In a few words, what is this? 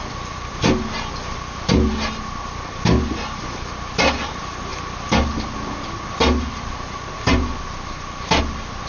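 digging tool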